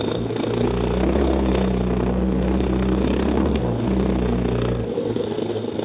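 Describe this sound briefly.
KTM 450 XC-F dirt bike's single-cylinder four-stroke engine under load on sand, revving up and down with the throttle.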